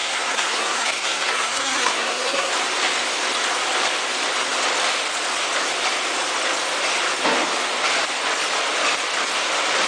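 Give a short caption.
Several vertical sachet packing machines running together: a steady, dense mechanical clatter of rapid clicks that does not let up.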